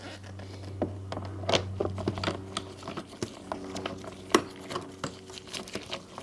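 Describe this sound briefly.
Light clicks and scrapes of gloved hands and a small tool working at a plastic motorcycle grill panel.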